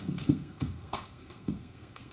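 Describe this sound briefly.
Hands picking and peeling at the wrapping layers of a plastic toy pearl ball.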